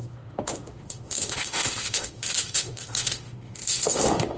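Dice rattling and clattering as a handful is rolled and gathered on the gaming table: a run of small sharp clicks from about a second in, then a louder clatter near the end.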